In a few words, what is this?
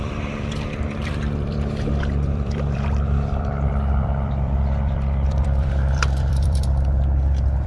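engine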